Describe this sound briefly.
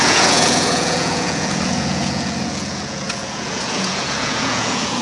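Motor vehicle noise, an engine rumble that swells and fades several times as vehicles pass.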